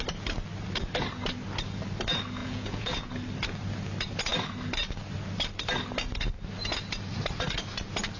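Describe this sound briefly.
Hand tools striking rock: many quick, irregular metallic clinks and knocks from stone being quarried by hand, over a steady low hum.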